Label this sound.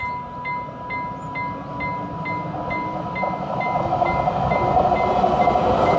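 level crossing bell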